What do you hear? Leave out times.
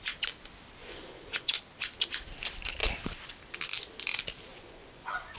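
Hairdressing scissors snipping close to the microphone: quick runs of crisp snips with short pauses between them.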